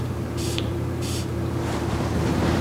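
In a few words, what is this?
perfume atomizer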